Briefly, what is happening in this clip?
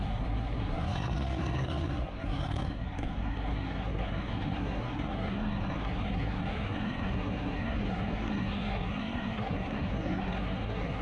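Diesel engines of a tracked excavator and farm tractors running steadily.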